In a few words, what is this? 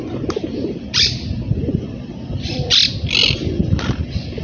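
parakeet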